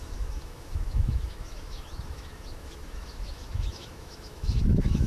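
Outdoor wind rumbling on the microphone in gusts, loudest about four and a half seconds in, over faint, rapid high-pitched chirping of small birds in the background.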